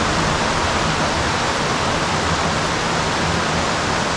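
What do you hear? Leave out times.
Steady rain falling on a swimming pool: an even hiss of many drops hitting the water, unchanging in level.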